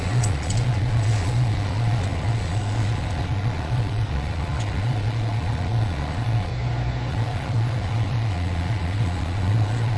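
Steady low background hum, even throughout, with a few faint clicks.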